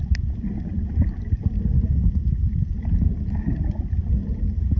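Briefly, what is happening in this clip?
Underwater water noise picked up by a submerged camera.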